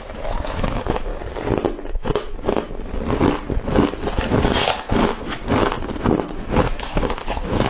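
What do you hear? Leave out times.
Close-up biting and chewing of frozen ice and scraped-off freezer frost: a dense, continuous run of crisp crunches and cracks.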